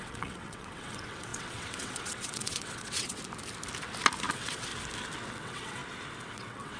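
Corgis' claws clicking and scratching on frozen lake ice as they walk, with two sharper ticks about four seconds in.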